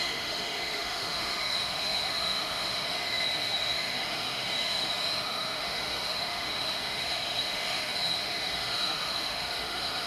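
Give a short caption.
Vintage Armstrong gas furnace running steadily, its draft-inducer motor and burner giving a constant whirring noise with a high whine on top.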